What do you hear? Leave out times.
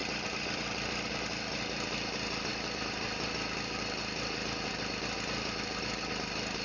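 Homelite 25cc two-stroke engine with a Zama carburettor, turning an 18x6 propeller, idling steadily.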